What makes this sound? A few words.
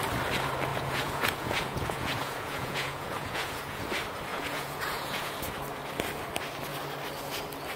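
footsteps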